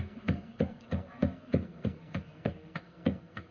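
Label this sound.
mortar and pestle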